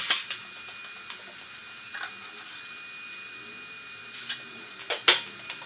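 A handheld angle grinder winding down and fading out in the first half second. Then come a few light knocks and clicks of parts being handled on a tricycle frame, the loudest two close together about five seconds in, over a faint steady hum.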